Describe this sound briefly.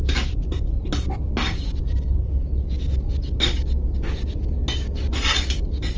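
Potting soil being scraped and pressed into a terracotta pot with a small hand tool and fingers.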